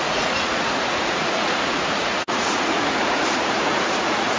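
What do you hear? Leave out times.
Waterfall: steady rushing of falling water.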